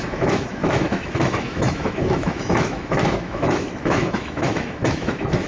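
Class 357 Electrostar electric multiple unit moving off through the sidings, its wheels clicking over rail joints and pointwork about twice a second.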